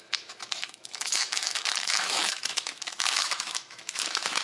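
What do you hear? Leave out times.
A foil-wrapped pack of 2012-13 Upper Deck SP Game Used hockey cards being torn open and its wrapper crinkled by hand.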